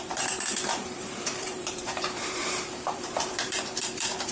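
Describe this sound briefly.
Small screwdriver prying at the snap tabs of a plastic dishwasher control-board housing: irregular sharp plastic clicks, some in quick clusters.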